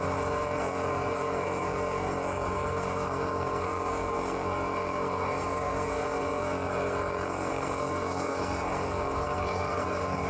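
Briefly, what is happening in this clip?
Air compressor motor running steadily, with a steady hum, feeding a paint spray gun whose air hiss comes and goes in spells as the car's panel is sprayed.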